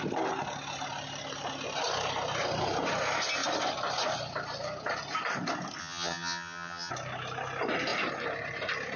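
Mahindra tractor's diesel engine running steadily while its hydraulic tipping trolley dumps soil. The earth pours and rattles out in a rush that is loudest from about two to four and a half seconds in, with a few sharp knocks.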